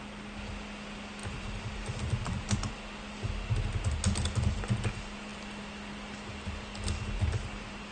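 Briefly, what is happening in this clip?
Typing on a computer keyboard.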